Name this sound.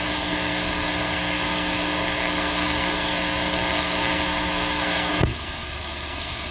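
mains hum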